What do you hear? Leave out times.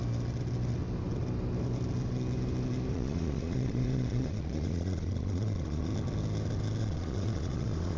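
Motorcycle engine pulling away.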